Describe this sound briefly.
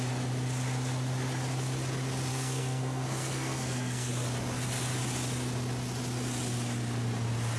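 Motorboat engine running steadily, with wind and rushing water around it.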